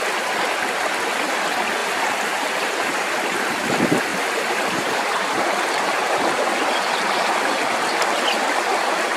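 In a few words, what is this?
running water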